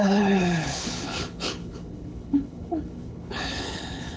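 A woman's wordless, drawn-out vocal sound, about a second long and falling in pitch, then a couple of faint clicks and a breathy exhale near the end.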